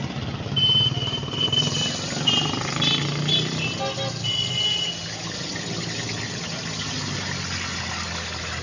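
Street traffic: engines running steadily, with several short horn toots in the first half.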